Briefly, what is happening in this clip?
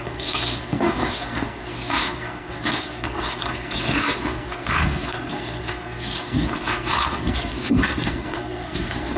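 Two dogs play-fighting.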